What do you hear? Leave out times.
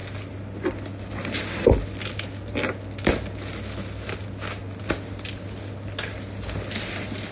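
Plastic wrapping being torn and crinkled off a cardboard box: irregular rips and crackles.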